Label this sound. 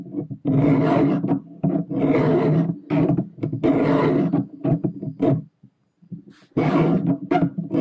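file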